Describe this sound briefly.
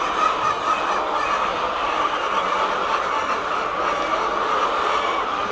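A large flock of hens clucking and calling all at once, a steady dense din with no single bird standing out.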